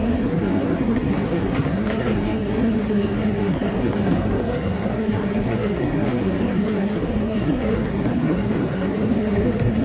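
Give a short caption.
Cabin noise of an Airbus A350-900 taxiing: the steady hum and rumble of its Rolls-Royce Trent XWB engines at taxi power, with a constant tone running through it.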